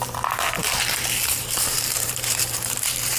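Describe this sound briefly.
A head of garlic being broken apart and its cloves peeled by hand on a wooden cutting board: the papery skins crackle and crinkle in irregular little snaps. A steady low hum runs underneath.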